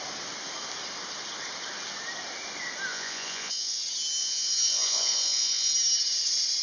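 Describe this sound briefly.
Tropical forest ambience of a steady, high-pitched insect chorus.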